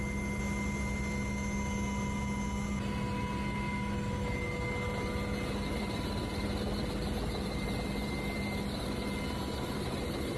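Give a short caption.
Helicopter in flight, heard from inside the cabin: steady engine and rotor noise with several steady whining tones.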